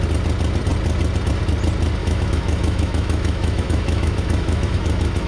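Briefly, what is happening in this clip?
An engine running steadily with an even, rhythmic pulsing.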